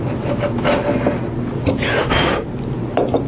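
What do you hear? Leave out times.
Hand router plane's blade paring the bottom of a stopped dado in white oak: a series of short scraping cuts.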